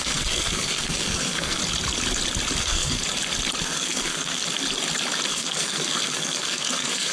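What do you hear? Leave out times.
Water pouring steadily from an inlet pipe into a pond, a continuous splashing hiss.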